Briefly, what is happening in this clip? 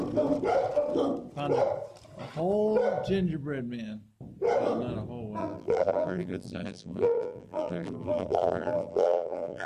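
Many shelter dogs barking and calling on and on in the kennel block.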